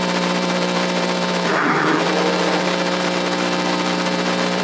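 Steady electrical mains hum from the sound system, with one brief noise about two seconds in.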